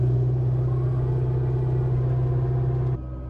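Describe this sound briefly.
Diesel engine of a Kubota KX057-4 mini excavator running steadily while its bucket and thumb handle a white oak log round.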